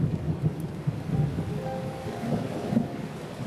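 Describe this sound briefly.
Heavy rain pouring down.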